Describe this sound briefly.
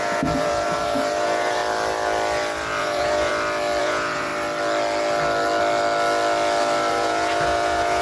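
Electric dog grooming clippers running with a steady hum as they are worked through the dog's coat.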